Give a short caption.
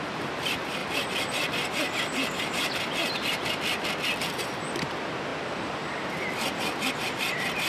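Steady rush of a river with short bird chirps.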